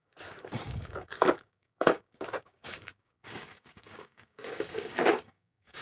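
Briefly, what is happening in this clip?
Plastic courier-bag packaging crinkling and rustling as it is handled, in irregular bursts with short gaps and a few sharper cracks.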